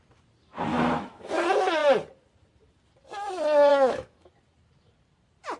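Elephant calls: three loud calls with a clear pitch, each bending downward at its end, then two very short falling squeaks near the end.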